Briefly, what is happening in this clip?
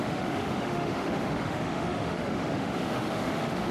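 River rapids rushing over flat rock ledges, with a small cascade spilling into a pool.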